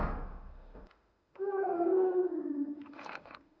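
A sudden thunk that dies away over about a second, then a person's voice: one drawn-out sound falling slowly in pitch, ending in a short hiss.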